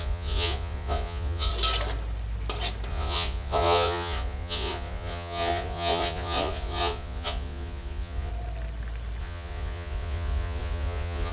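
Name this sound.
wok stirring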